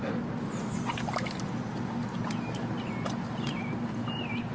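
Shallow lake water sloshing and lapping gently around a wading dog, with a few small splashes about a second in.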